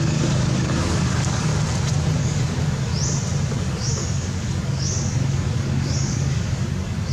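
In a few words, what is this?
motor vehicle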